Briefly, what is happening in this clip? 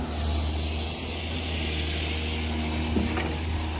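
Caterpillar 320D hydraulic excavator's diesel engine running steadily under load while digging soil.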